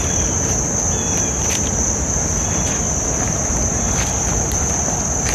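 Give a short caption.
Steady high-pitched chorus of insects in late-summer woods, with scattered footsteps crunching on dry leaves and twigs.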